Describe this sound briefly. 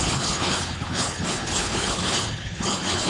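Steady mechanical running noise of a motor or machine.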